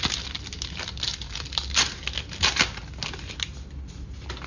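Foil trading-card booster pack wrapper crinkling and tearing as it is pulled open by hand, a run of sharp crackles that thins out after about three and a half seconds.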